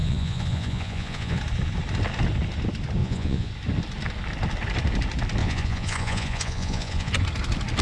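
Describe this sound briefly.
Mountain bike riding fast over a rough dirt trail: wind buffeting the camera microphone, with the tyres and the bike rattling and knocking over bumps.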